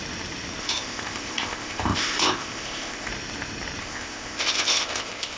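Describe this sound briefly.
Kitchen clatter of dishes and utensils with a run of quick knocks.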